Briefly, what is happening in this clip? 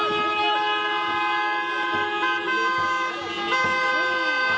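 Several car horns honking together from a line of approaching cars, held long and overlapping at different pitches.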